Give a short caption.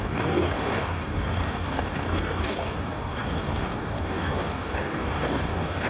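Wind buffeting the microphone over small splashes and water lapping against a fishing kayak.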